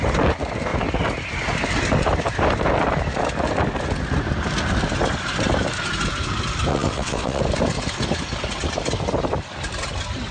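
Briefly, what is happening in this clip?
Open-cockpit biplane's engine and propeller running, with heavy wind buffeting on the microphone.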